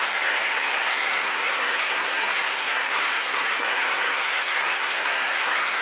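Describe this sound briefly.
Theatre audience applauding steadily at a ballet curtain call.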